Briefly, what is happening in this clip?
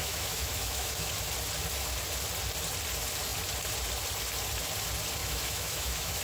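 Small waterfall splashing down a rock face into a shallow rocky stream: a steady rush of falling water with a deep rumble underneath.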